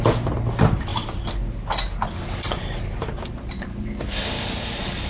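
A few sharp clicks and knocks as an acrylic stamp block and card stock are handled on a craft desk, then, about four seconds in, a soft steady hiss of breath blown onto the freshly stamped card to dry the StazOn solvent ink.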